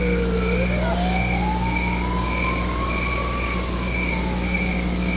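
A siren wailing slowly and faintly: its pitch sinks about half a second in, climbs over the next three seconds, then starts to fall again. Crickets chirp steadily underneath.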